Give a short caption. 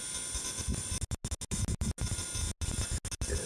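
Camcorder recording noise with no clear sound source: irregular low bumps on the microphone over a steady hiss and a faint high whine.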